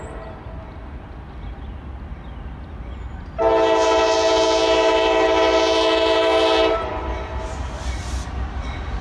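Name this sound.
train horn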